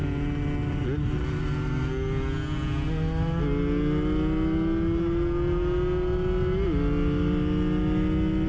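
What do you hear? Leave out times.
Yamaha F1ZR's two-stroke engine, bored to 120cc, at full throttle on a top-speed run.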